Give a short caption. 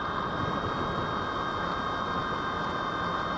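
Twin motors and propellers of an RC airplane running steadily at cruise, heard from the plane's own onboard camera: an even, high-pitched whine over the rush of air past the airframe.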